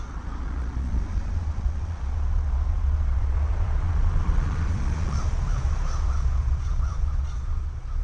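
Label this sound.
bird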